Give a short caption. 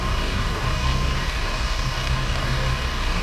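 Nissan Versa's four-cylinder engine idling steadily as it warms up.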